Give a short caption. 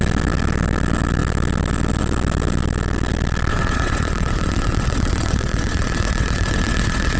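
Helicopter in flight heard from inside the cabin: a steady deep rumble of rotor and engine with a steady high whine on top.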